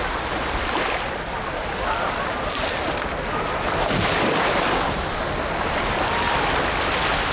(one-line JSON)
{"title": "Shimen, New Taipei City - Summer beach", "date": "2012-06-25 13:03:00", "latitude": "25.28", "longitude": "121.52", "timezone": "Asia/Taipei"}